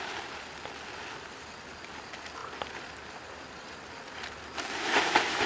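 A plastic sack rustling and crackling against leafy branches as a bee swarm is gathered into it, with a louder burst of crackling about four and a half seconds in.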